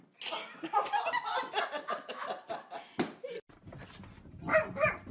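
People laughing over the clatter of a dog's booted feet on a hardwood floor; about five seconds in, a dog gives two short barks.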